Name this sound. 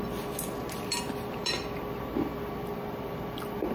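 dishes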